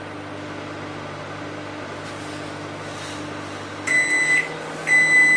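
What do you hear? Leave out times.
Microwave oven running with a steady hum while it heats.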